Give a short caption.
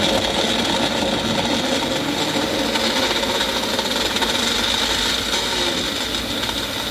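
Magic Bullet personal blender switching on and running at speed, chopping a frozen banana, spinach and kiwi in milk.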